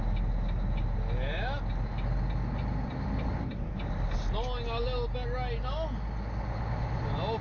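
A semi-truck's diesel engine running, heard from inside the cab as a steady low rumble while the truck drives off. A wavering, voice-like sound comes in over it around the middle and again near the end.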